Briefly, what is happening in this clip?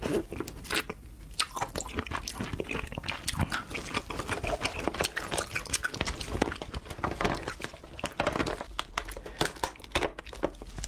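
Close-miked eating of a whole cooked crab: wet chewing and biting of crab meat, mixed with many sharp cracks and crackles as the shell is broken apart by hand.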